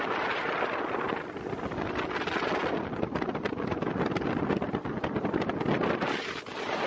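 Heavy wind rushing over the microphone aboard a bass boat running fast across the water, the boat's motor and hull noise under it. From about two and a half seconds in comes a run of sharp crackles.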